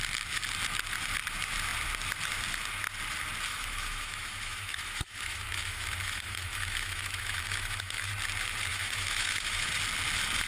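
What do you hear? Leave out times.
Car driven at speed on a wet race track, heard from a camera mounted low on its side beside a wheel: a steady hiss of tyres on wet asphalt and wind, over a low engine drone.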